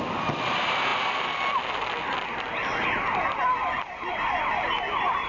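Fireworks display: a shell bursts at the start over a steady din, with many overlapping whistling tones sliding up and down in pitch.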